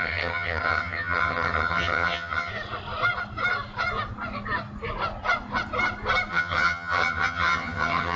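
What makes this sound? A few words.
bird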